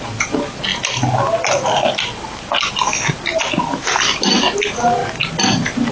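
People eating at a table: crunchy chewing and biting of raw vegetables and shrimp, with frequent short clicks and knocks of hands and utensils on plates.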